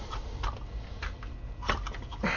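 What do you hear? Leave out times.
Scattered small clicks and scrapes as the Niche Zero grinder's top housing is handled and worked loose by hand, before it lifts off.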